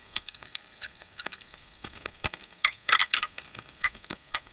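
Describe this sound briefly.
Dry grapevines rustling and crackling in short, irregular bursts with small clicks and snaps as they are bent and woven around stick stakes into a basket.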